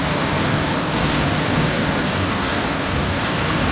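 High-pressure washer jet spraying onto large rubber tyres on a mesh conveyor: a steady hiss with water splashing and running off the belt.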